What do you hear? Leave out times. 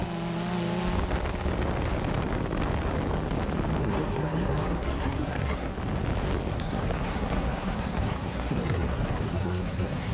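Multirotor drone's motors and propellers humming with a steady multi-tone drone.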